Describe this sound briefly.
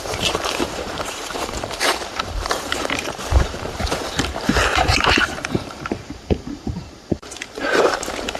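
Footsteps of a person walking over grass and dry pine-forest floor: irregular, light crunching and scuffing steps, a few louder than the rest.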